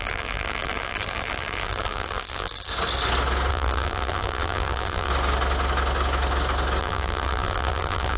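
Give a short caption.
Engine of a yellow telehandler running steadily as it holds and lifts a tank's radial engine on chains.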